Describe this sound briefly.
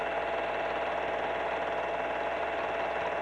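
Film projector running steadily behind silent home-movie film, a constant mechanical whirr and clatter with a steady hum.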